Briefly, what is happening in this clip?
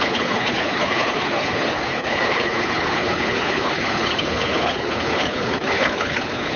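Rainy city street with San Francisco cable cars rolling past close by.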